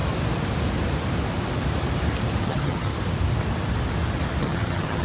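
Steady wind from a thunderstorm's outflow, rumbling on the microphone with an even hiss above it.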